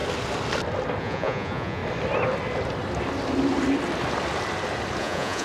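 Steady wind noise on the microphone over the wash of rippled open water, with a few faint, brief distant sounds about halfway through.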